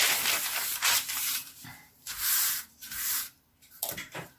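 Thin pattern paper rustling and crinkling as it is spread and smoothed by hand, in several short bursts with brief pauses between them, and a few light clicks near the end.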